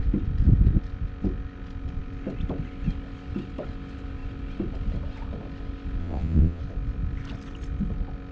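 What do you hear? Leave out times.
Small boat on choppy water, wavelets slapping the hull in irregular low knocks over a steady hum.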